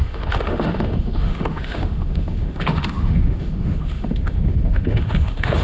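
Wind rumbling on the microphone, with scattered water splashes and knocks around a kayak as a bass is lowered back into the water; the fish splashes near the end as it is released.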